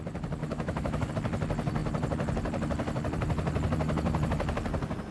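Helicopter rotor chopping in rapid, even pulses over a steady engine hum, as heard aboard the aircraft. The chop fades into a quieter, steadier drone near the end.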